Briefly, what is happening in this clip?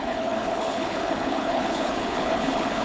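MARTA rapid-transit train approaching and pulling into an underground station platform. Its running noise grows steadily louder as it nears, with a steady whine running through it.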